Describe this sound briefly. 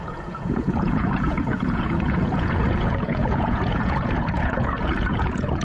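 Scuba diver breathing through a regulator underwater.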